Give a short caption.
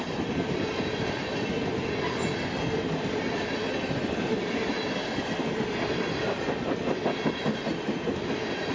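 Freight cars of a passing train rolling steadily on the rails, with a continuous wheel-on-rail rumble and clicking over the rail joints. Thin, held wheel squeal rides over it.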